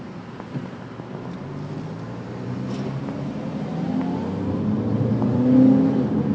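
Road noise inside a moving car, with an engine revving up: its pitch rises over the last few seconds and it is loudest near the end.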